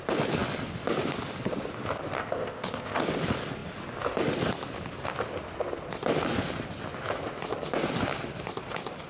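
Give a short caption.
A Happy Family Fireworks HF 255-1704S 255-shot compound fireworks cake firing, with rapid sharp reports as its shells launch and burst.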